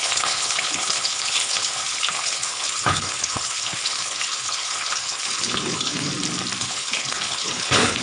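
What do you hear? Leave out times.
Chopped onions sizzling in hot oil tempered with mustard seeds, cumin and curry leaves, the sizzle starting sharply as they go into the pan. They are stirred, with a few sharp knocks of the spoon against the pan.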